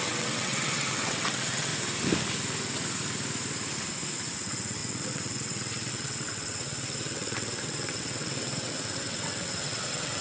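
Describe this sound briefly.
Outdoor background noise.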